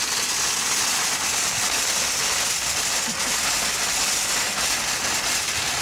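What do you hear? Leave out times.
Fabric rubbing against the microphone of a hand-held camera during walking.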